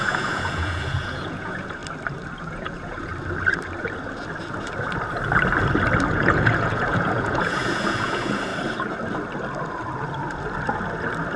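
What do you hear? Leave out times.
Underwater sound of scuba diving.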